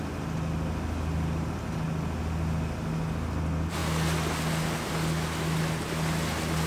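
A boat's engine droning steadily underway, under the rush of wind and water. The wind and water noise grows clearly louder a little past halfway.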